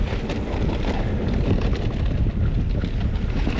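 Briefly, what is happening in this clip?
Mountain bike ridden at speed on a dirt trail: wind buffets the microphone over the steady hiss of tyres on dirt, with frequent short clicks and rattles from the bike over bumps.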